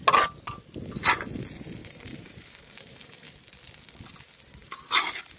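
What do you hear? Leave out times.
Metal spoon scraping and clinking on a hot iron griddle as fried potato filling is scooped up.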